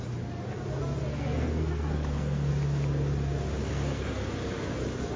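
A motor running steadily close by, a low hum that fades out near the end, over the voices of passers-by.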